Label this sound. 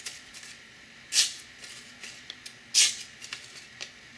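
paper cutting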